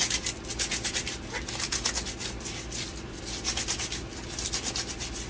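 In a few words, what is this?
hands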